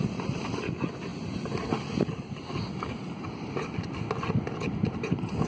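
Wind buffeting the microphone in an uneven low rumble, with many small clicks and taps over it, more of them in the second half.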